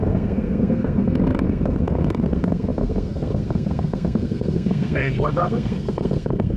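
Falcon 9 first stage's nine Merlin 1D engines heard from far off: a continuous low rumble laced with dense, irregular crackling.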